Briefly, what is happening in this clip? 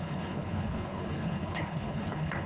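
Pestle striking inside a small steel mortar, crushing garlic.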